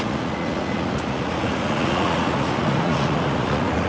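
Steady street traffic noise, growing a little louder about halfway through as a low vehicle engine hum comes in.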